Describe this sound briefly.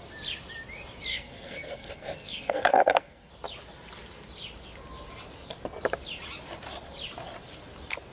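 Small birds chirping and twittering, with scattered light clicks and knocks.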